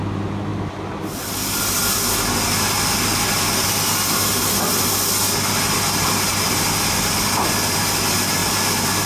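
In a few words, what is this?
orbital sander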